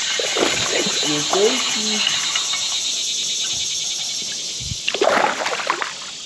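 Steady high chorus of insects, with a low wordless mutter early on and a short bout of splashing and knocks about four and a half seconds in.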